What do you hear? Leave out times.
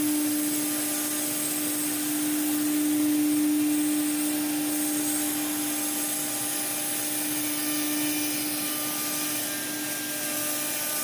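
Blue Elephant 2131 ATC CNC router spindle running at a steady pitch while its bit routes a curved groove into a board. Over the constant tone.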